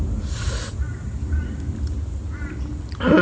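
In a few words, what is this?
cough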